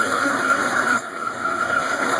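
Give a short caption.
Haas SL-30 Big Bore CNC lathe running a turning cut on a large ring workpiece: a steady machine noise with a constant whine, the cutting peeling off curled chips.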